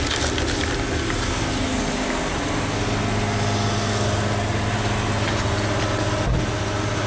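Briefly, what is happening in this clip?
Footsteps climbing outdoor stairs over a steady low hum.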